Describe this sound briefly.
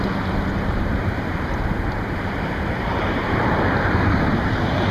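Wind rushing over the microphone and water lapping around a small fishing boat, a steady rumbling noise, with a faint low hum underneath at times.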